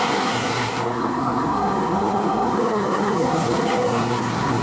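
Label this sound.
truck engine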